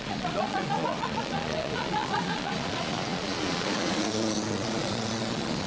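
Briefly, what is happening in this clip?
A car engine running.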